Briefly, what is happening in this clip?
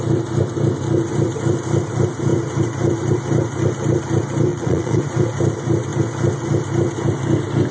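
Dodge SRT-4's turbocharged 2.4-litre twin-cam four-cylinder idling with a steady, rhythmic pulse, the choppy idle of its Crower stage 2 camshafts.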